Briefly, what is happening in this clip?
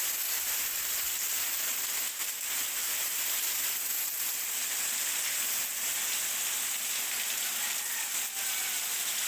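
Heavy rain pouring onto a wet paved lane and its puddles, a steady dense hiss of drops.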